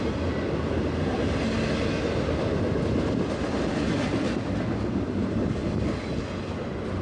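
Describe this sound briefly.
Double-stack container cars of a freight train rolling past close by, with a steady wheel-on-rail rumble and clatter. Brief high-pitched wheel squeals come and go several times.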